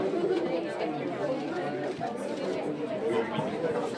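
Indistinct chatter of many people talking at once in an open-plan office, voices overlapping with no single speaker standing out.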